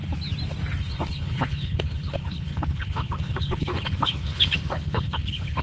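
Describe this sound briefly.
A flock of chickens clucking while they forage.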